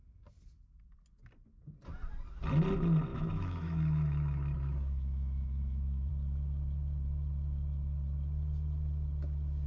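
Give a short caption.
Ferrari 812 GTS's 6.5-litre V12 with a Novitec exhaust starting up.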